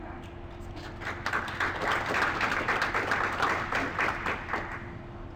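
Audience applauding: a patter of many hands clapping that starts about half a second in, swells, and dies away near the end.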